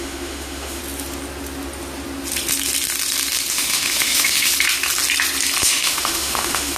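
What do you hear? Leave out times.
Jaggery pancake frying in oil on a flat iron tawa, giving a steady sizzle.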